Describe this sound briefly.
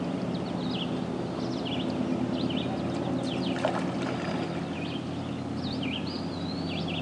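Small birds chirping and calling repeatedly over a low, steady background hum.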